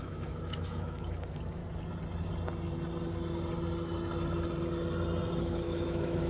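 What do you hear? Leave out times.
Pontoon boat's outboard motor running steadily at cruising speed, a constant low drone with a hiss of water.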